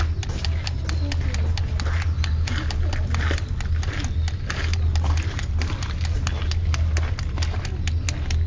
bamboo drain, Kodai-ji zen garden, Kyoto - water drop staccato
Kyōto-fu, Japan, 9 November 2014